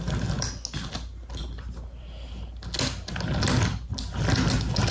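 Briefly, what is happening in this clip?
Wooden toy train cars and track pieces being handled and pushed on a wooden floor: irregular clattering and clicking, with a few sharper knocks.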